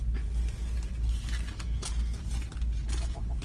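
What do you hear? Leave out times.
Rustling, light clicks and scraping of craft supplies being handled, over a steady low hum.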